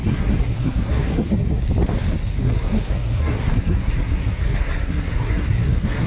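Steady heavy wind noise buffeting the microphone of a mountain bike riding a flow trail, with tyre rumble and small rattles and knocks throughout.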